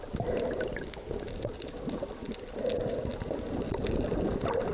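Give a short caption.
Muffled underwater water noise with soft swishing swells and gurgles, heard with the microphone under the water.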